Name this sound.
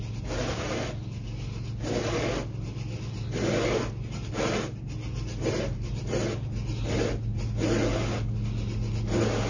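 carpet rake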